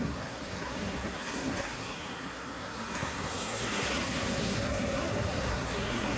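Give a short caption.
Street traffic over a steady rushing noise.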